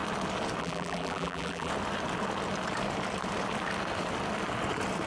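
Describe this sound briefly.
Wind rushing over a helmet-mounted camera's microphone, mixed with tyres rolling over desert gravel, as an e-bike rides along at about 20 miles an hour.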